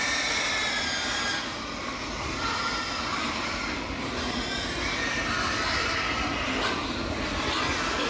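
Steady running noise of a pig barn's ventilation fans, with pigs grunting and squealing faintly in the pens.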